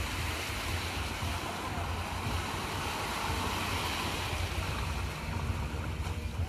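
Small waves breaking and washing up on a sandy shore, with wind buffeting the microphone as a steady low rumble.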